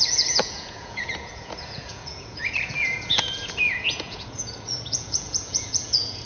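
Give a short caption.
Several songbirds singing at once, a spring chorus of overlapping trills, warbles and chirps from different birds.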